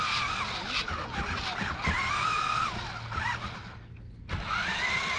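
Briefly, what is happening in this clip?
Whine of a Maisto radio-controlled monster truck's electric motor and gearbox as it drives over grass, its pitch wavering with the throttle.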